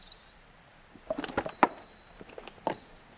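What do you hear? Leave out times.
Woodland ambience with small birds chirping and a few sharp snaps and crunches.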